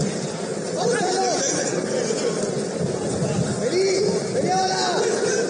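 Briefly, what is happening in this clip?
Football players shouting and calling to one another on the pitch, short rising and falling calls over a steady background hum of the ground.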